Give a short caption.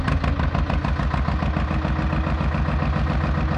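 A canal longboat's 16 H.P. Petter engine, heard on board, running with a steady rapid firing beat.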